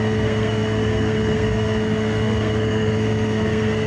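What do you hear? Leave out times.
A steady mechanical hum with an even hiss and a constant pitch that does not change.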